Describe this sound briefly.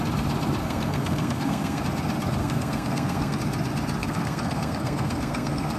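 Claas Dominator 88SL combine harvester running steadily while harvesting wheat: its diesel engine's steady low hum mixed with the rattle of the header and threshing machinery.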